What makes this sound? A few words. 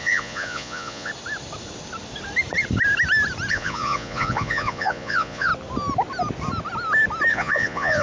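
puppy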